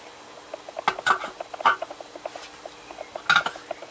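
Sharp scrapes and clicks of a hand tool against the end of a Harley-Davidson Street 750 exhaust silencer, worked at to loosen its baffle: a few about a second in, one near two seconds and a cluster at about three and a half seconds. A faint, fast, even ticking runs underneath.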